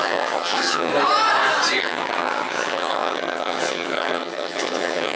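Chatter of several people talking at once, the murmur of a busy restaurant dining room.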